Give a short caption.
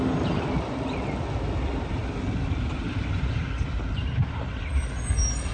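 Mack Granite rear-loader garbage truck's diesel engine rumbling steadily at a distance as the truck pulls away and turns.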